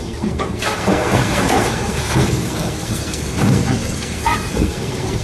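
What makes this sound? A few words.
artificial flowers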